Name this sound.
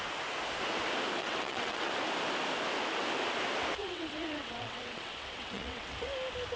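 running water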